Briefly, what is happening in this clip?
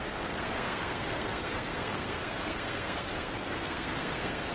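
Steady rush of wind and wheel-on-rail running noise from a moving passenger train, heard from an open door or window.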